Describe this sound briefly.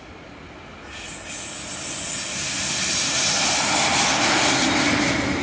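Red DB Regio double-deck regional train approaching and rolling past on the elevated tracks.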